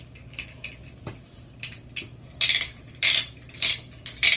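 Plastic Beyblade launcher ratcheting in four short rasps near the end, with small clicks before them, as the ripcord is worked through it before a launch.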